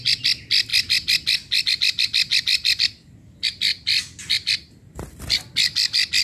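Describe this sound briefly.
Female plain prinia (prenjak sawah) giving its long rattling 'ngekrek' call, a fast string of sharp clicks.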